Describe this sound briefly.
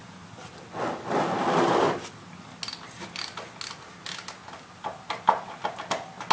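Ratchet wrench clicking in short runs under the car as the cartridge oil filter housing is worked loose.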